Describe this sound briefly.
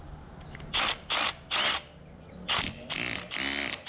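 Power drill running in repeated bursts against a pebbledash masonry wall, its motor whine rising and falling in pitch as it speeds up and slows.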